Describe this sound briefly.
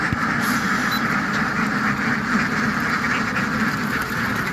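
A flock of domestic ducks quacking continuously, many calls overlapping.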